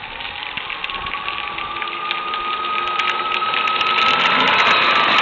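Power Wheels ride-on toy car, upgraded from 12 to 18 volts, driving with its electric drive motors whining and its plastic wheels rolling on asphalt. The whine rises a little in pitch and then holds steady, and the whole sound grows louder as the car approaches.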